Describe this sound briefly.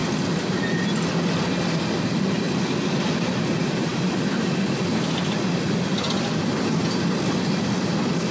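Empty coal cars of a BNSF freight train rolling past: a steady rumble of steel wheels on rail.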